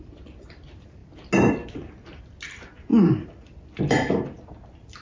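Metal fork scraping and clinking against a ceramic dinner plate a few times, in short separate strokes, as food is picked up.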